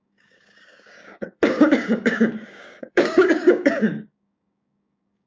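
A woman coughing in two fits, the first about one and a half seconds in and the second just after it, each made of several sharp coughs with her voice in them, after a breathy intake of air.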